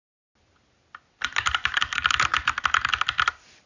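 Typing on a laptop keyboard: a single key click about a second in, then a quick burst of some two seconds of rapid keystrokes as a short phrase is typed.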